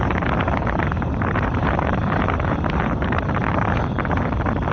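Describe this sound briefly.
Steady wind buffeting the microphone, with a distant Kubota M6040SU tractor's diesel engine running under it as it works the muddy field.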